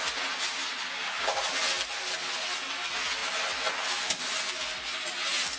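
Crinkly white gift wrapping being pulled off and out of a box by hand: a continuous irregular crackling and rustling.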